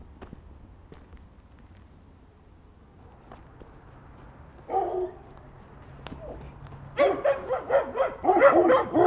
Parking the car, walking a small path and atrocious dogs barking.
Court-St.-Étienne, Belgium, 23 September 2015